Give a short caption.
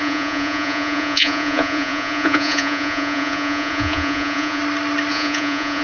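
Small plastic puzzle parts clicking and tapping now and then as they are handled and fitted together while the puzzle's core is assembled, over a steady low hum.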